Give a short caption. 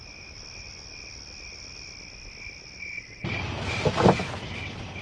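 Night chorus of crickets and other insects: a steady high trill and a pulsing chirp.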